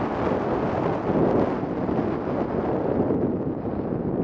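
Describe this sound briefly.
Wind rushing over the onboard camera of a radio-controlled Ka 8b scale model glider in flight, a steady noisy rush with no engine tone.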